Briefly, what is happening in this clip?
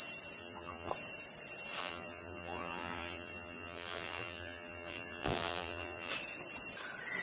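Steady, high-pitched drone of forest insects, several whining tones at once, shifting in pitch a couple of times.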